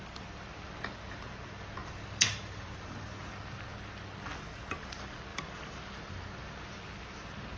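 Wooden spoon stirring penne and cheese through a thick creamy sauce in a skillet, with scattered light taps of the spoon against the pan and one louder knock about two and a half seconds in, over steady background noise.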